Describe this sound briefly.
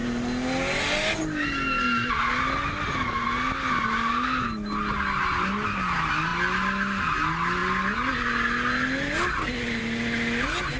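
Nissan Skyline R33's straight-six engine revving hard.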